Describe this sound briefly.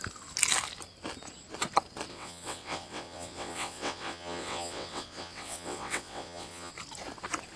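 A person chewing fish laab and raw herbs close to the microphone: many small wet mouth clicks and crunches, a few of them louder, with a faint steady high-pitched tone behind.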